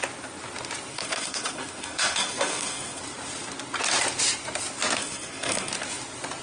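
Scattered light clicks and taps of a laptop's plastic case being handled and pried at its edges and corners, irregular and a dozen or so in all.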